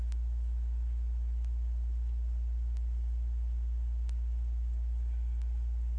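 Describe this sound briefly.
A loud, steady low hum with no change, and a few faint clicks scattered through it.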